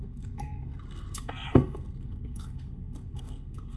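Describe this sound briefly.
Close-up chewing and mouth sounds of a person eating.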